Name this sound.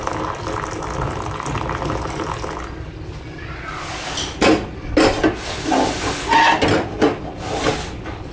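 pots and spoon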